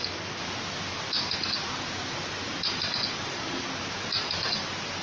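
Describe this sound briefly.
Countdown timer ticking effect.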